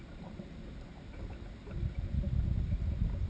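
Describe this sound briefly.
Wind buffeting the microphone.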